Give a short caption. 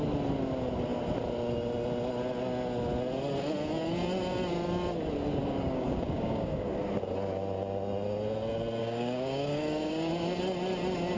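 Rotax Max 125cc two-stroke kart engine being driven hard on track, its pitch climbing as it revs out down the straights and falling away sharply each time the throttle is lifted for a corner, several times over.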